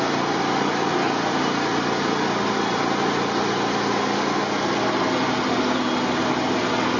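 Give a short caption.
Fire engines' motors running steadily under a dense, even rushing noise.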